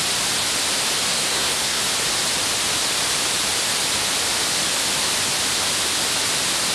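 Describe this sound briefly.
Steady FM radio static hiss from a receiver tuned to 56.4 MHz, with no programme audible: the distant station's signal, arriving by F2-layer propagation, has faded into receiver noise.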